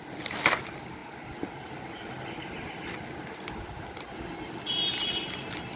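Gloved hands settling a fern's root ball into a terracotta pot and pressing the soil: a short crackling scrape just under a second in and a few sharp scrapes or squeaks about five seconds in, over a steady background rumble.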